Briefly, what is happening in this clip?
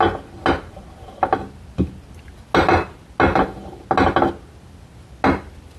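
Peeled potato halves being set one at a time into a slow cooker's crock of chopped vegetables.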